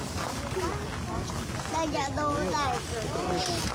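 Indistinct voices of people talking near the microphone, clearest about halfway through, over a steady low rumble.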